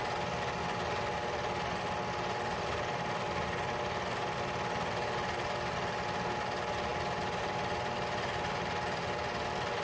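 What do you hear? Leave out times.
Home-movie film projector running steadily: a fast, even mechanical clatter from the film advancing through the mechanism, with a steady whine from the motor and fan.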